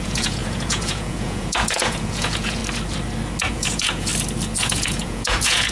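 Large kitchen knife cutting into a whole raw cabbage head, giving crisp crunches and cracks in short irregular groups. The loudest come about one and a half seconds in and again near the end.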